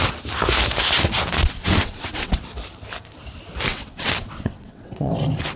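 Handling noise on a phone's microphone: fabric rubbing and scattered bumps and knocks as the phone is shifted around against clothing. The noise is busiest in the first two seconds, then quieter.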